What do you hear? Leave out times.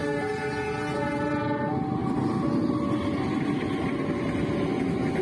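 Level-crossing alarm sounding a steady alternating two-pitch warning while a freight train passes.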